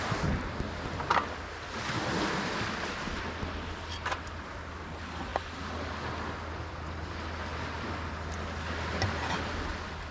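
Small waves washing onto a sandy beach, with wind buffeting the microphone. A few light clicks stand out over it, about four times.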